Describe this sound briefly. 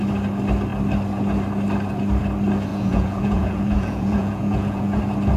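Midea front-loading washing machine tumbling a wet blanket in its rinse cycle: a steady machine hum under the slosh and splash of a small amount of rinse water, with irregular low thumps as the load drops in the drum.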